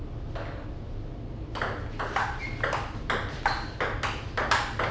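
Table tennis rally: the ping-pong ball clicking sharply off the paddles and the table in quick alternation, about three hits a second, starting about two seconds in.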